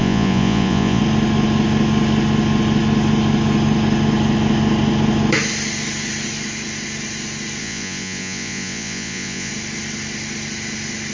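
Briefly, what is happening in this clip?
Steady mechanical hum of a running motor.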